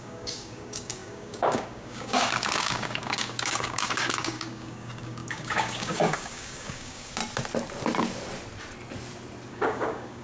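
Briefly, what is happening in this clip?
Kitchen preparation sounds in scattered bursts: plates and dishes clattering and a plastic food pouch crinkling as kimchi is tipped out, over a steady low hum.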